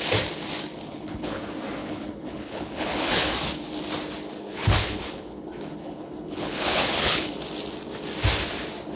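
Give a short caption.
Groceries being taken out of shopping bags: the bags rustle in repeated bursts, with a few soft knocks as items are set down.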